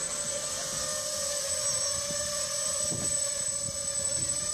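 250-size racing quadcopter hovering close by, its brushless motors and propellers making a steady buzzing whine that wavers slightly in pitch.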